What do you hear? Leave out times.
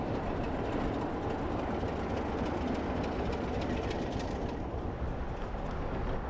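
Diesel locomotive with a Sulzer engine hauling a rake of coaches past, the engine running and the wheels clattering over the rail joints.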